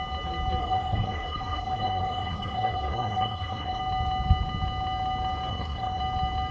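Dutch level-crossing warning bell ringing steadily while the barriers are down, signalling an approaching train, over a low uneven rumble.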